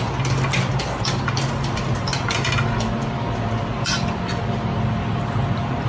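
A metal fork clicking and scraping against a china plate while picking up food, in irregular light clinks with one sharper clink about three and a half seconds in. A steady low hum runs underneath.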